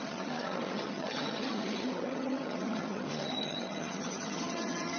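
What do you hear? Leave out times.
Pencil scratching on paper while sketching.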